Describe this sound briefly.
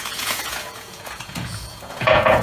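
Handling clatter on a kitchen counter.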